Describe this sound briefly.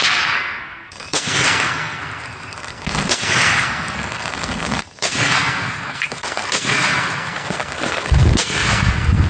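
Suppressed .308 Winchester bolt-action rifle firing a series of shots.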